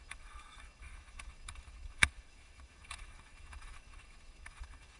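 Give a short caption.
Mountain bike riding over a loose, rocky gravel track, heard through a bike- or helmet-mounted camera: tyres crunching on stones and the bike rattling, with a steady low wind rumble on the microphone.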